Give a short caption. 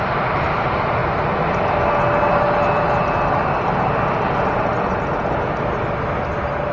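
Jet engines of a taxiing Boeing 787 whining with steady tones.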